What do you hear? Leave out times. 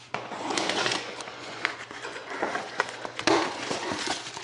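Plastic shrink wrap being torn and peeled off a cardboard trading-card box, crinkling and crackling with sharp clicks.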